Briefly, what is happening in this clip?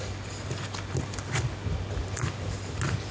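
Slime being kneaded, stretched and pressed by hand, giving scattered sticky clicks and crackles.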